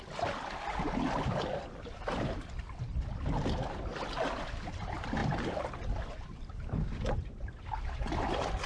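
Water slapping and washing against the hull of a small fishing boat in repeated swells over a steady low rumble, with a few sharp knocks.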